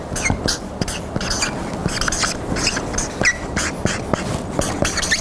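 Marker writing on a small whiteboard in a rapid run of short strokes: scratchy squeaks, some rising or falling in pitch, with sharp ticks of the tip on the board in the second half.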